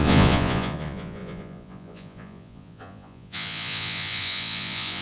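Angle grinder grinding the steel hay-trolley track joint to chamfer the misaligned track ends where the trolley wheel was jamming. A loud burst right at the start fades over about three seconds, then the grinding cuts in abruptly about three and a half seconds in as a steady, dense hiss.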